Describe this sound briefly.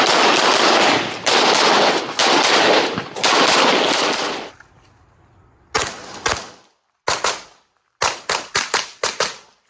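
Handgun shots.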